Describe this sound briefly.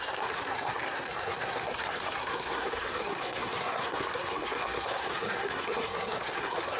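Shallow mountain stream trickling steadily over stones, with many small bubbling notes throughout.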